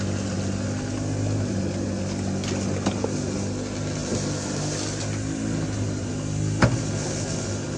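An engine running steadily, with two sharp knocks, one about three seconds in and a louder one near seven seconds.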